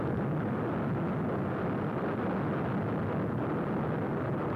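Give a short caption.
Steady rushing noise at an even level, with no separate sounds standing out.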